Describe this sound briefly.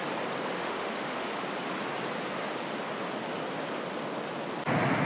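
Ocean surf breaking and washing in, a steady rushing noise with some wind on the microphone.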